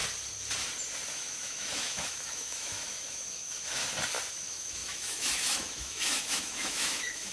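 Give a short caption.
A steady high insect drone.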